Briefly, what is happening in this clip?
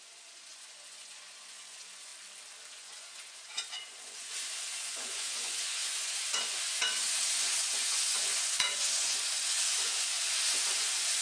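Sweet corn and chopped vegetables sizzling in ghee in a kadai, with chilli sauce just added, stirred with a perforated metal spatula that clicks and scrapes against the pan now and then.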